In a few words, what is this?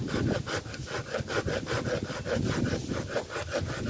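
hand saw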